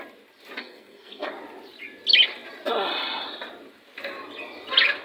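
Small caged parrots chirping: two short sharp chirps, about two seconds in and again near the end, with a rustle between them.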